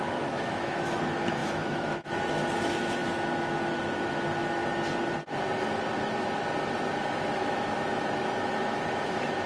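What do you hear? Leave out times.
Steady hum of a kitchen stove and appliances, with several steady tones, while a pot of water heats on a black glass hob; a few light clicks of pots and utensils.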